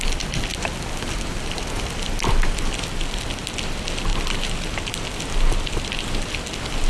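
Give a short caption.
Underwater crackle heard through a GoPro housing: a dense, faint stream of tiny clicks and pops, with a few louder knocks scattered through.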